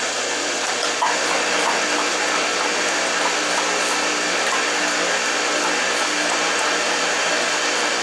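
Shar-Pei puppy chewing raw chicken rib bones, with a handful of sharp crunches of bone, most in the first two seconds, over a steady background hum.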